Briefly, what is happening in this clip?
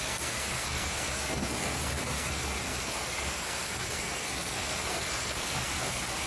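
Heavy rain falling steadily on pavement.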